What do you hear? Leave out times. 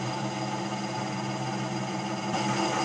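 Metal lathe running a finishing pass at about 500 rpm, its motor and drive humming steadily with a faint high whine, while the cutter peels the plastic of a washing-machine drum bearing hub.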